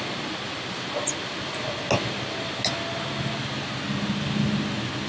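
Two sharp clicks of a computer keyboard about two seconds in, less than a second apart, over faint steady room hiss.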